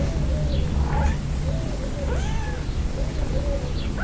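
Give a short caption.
Young kittens mewing: a long string of short, thin, faint cries, some rising and falling in pitch, coming one after another through the whole stretch.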